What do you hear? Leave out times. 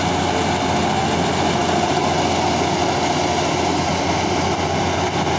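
Marksan MS-1200 Mudmaster crawler combine harvester running steadily while cutting and threshing standing grain: a continuous machine drone.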